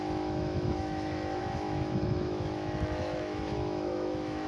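Electric knapsack sprayer's motor-driven pump running steadily with a constant hum while spraying.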